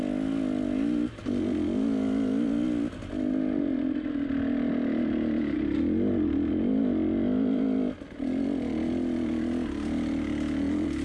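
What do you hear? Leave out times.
Vehicle engine running continuously under varying throttle as it is driven, its note wavering up and down.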